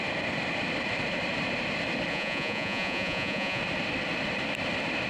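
River in high flow rushing through white-water rapids: a steady, loud rush of water that does not change, with one brief click about four and a half seconds in.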